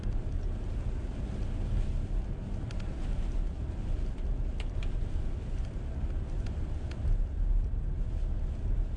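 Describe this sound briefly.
Steady low rumble of a car's engine and tyres heard from inside the cabin while driving on a snow-covered road.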